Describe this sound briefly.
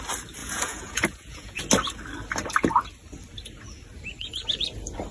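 An Australian wood duckling splashing and dabbling in a shallow plastic tub of water.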